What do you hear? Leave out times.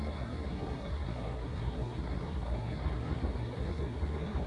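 Room tone in a small empty room: a steady low rumble.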